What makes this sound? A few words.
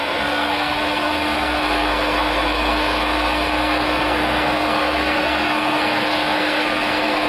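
heat gun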